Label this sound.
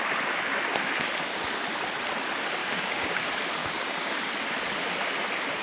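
waterfall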